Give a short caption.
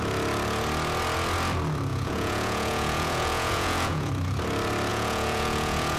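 Yamaha XVS1100 Dragstar's V-twin running on a dyno through Delkevic 22-inch stainless steel bull-nose exhausts.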